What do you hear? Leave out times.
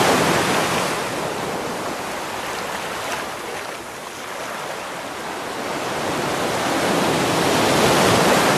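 Sea waves washing onto a sandy beach: a steady surf hiss that swells and fades.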